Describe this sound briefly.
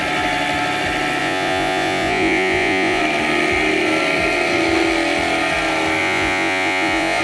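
Small electric scroll saw running steadily, its fine blade cutting through a thin brass tube.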